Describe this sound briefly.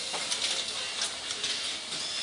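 Automated brake caliper assembly machine (cartridge and piston insertion unit) running: pneumatic actuators clicking and hissing over a steady machine din.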